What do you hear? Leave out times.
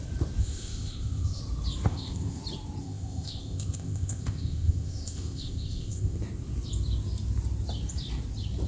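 Small birds chirping repeatedly in the background over a steady low rumble, with a few faint clicks.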